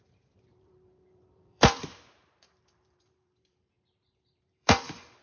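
Two suppressed rifle shots, about three seconds apart, from a 16-inch POF .300 Blackout carbine fitted with a Silencerco Hybrid 46M suppressor and firing subsonic loads. Each shot is a sharp report with a short fading tail, followed a moment later by a faint tick.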